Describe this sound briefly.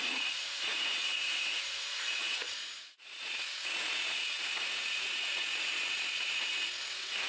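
A pink abrasive wheel on a tool-post grinder grinds a hardened steel tap that turns in the lathe chuck. It makes a loud, steady grinding noise with a wavering whine, broken off sharply several times.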